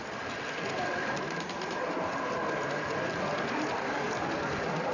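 A model steam locomotive running along its metal track, over the steady murmur of people talking in a hall.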